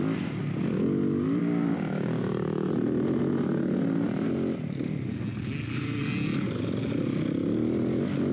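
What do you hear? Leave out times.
A Yamaha dirt bike's engine is ridden hard over rough ground, with the revs rising and falling continuously as the throttle is worked.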